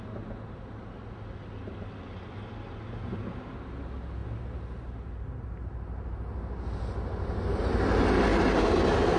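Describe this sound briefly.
Amtrak Talgo passenger train passing close on jointless rail.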